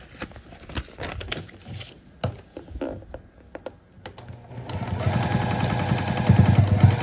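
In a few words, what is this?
sewing machine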